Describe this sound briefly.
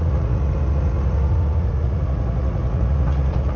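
Diesel engine of a Case 850B crawler dozer running, heard from the operator's seat. The engine note shifts a few times as the load changes, with scattered clanks and knocks.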